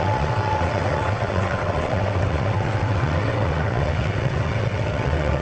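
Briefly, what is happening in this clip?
Freight train of open hopper cars rolling past behind GE diesel locomotives: a steady rumble of wheels on rail, with faint thin whining tones coming and going above it.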